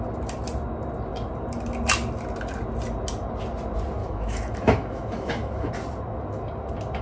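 A few sharp clicks and knocks of kitchen utensils and containers being handled while ingredients go into the lumpia filling, the loudest about four and a half seconds in, over a steady low hum.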